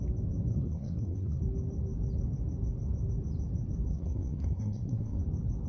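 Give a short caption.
A cricket chirping steadily: a high, evenly pulsed trill, heard over a low rumble.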